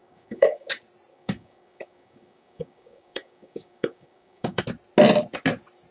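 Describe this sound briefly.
Light taps, clicks and knocks of soap-making containers and utensils being handled.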